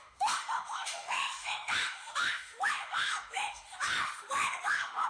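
A dog barking in a rapid run of short barks, about two a second.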